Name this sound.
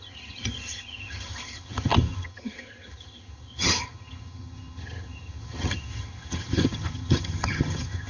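axe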